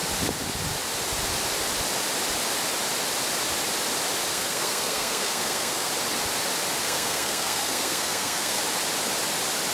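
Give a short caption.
Water pouring over an old mill dam spillway: a steady, even rushing.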